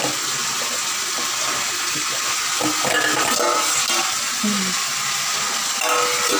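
Stainless steel bowls and utensils clinking against each other a few times, about two and a half to three and a half seconds in and again about five and a half seconds in, over a steady kitchen hiss.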